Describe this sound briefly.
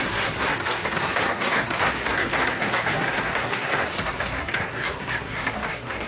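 A room of people applauding.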